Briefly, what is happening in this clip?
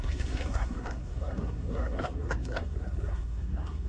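Many short, soft, rising chirps and peeps from a flock of California quail feeding together, scattered throughout and coming in bunches, over a steady low rumble.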